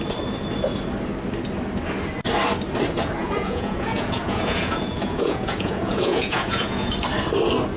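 Eating noodles: chopsticks clicking and scraping against a porcelain bowl, with several louder noisy slurping bursts, and a sharp clink near the end.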